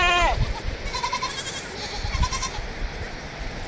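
Goats in a herd bleating: one clear bleat at the very start that drops in pitch as it ends, then fainter, quavering bleats from other goats.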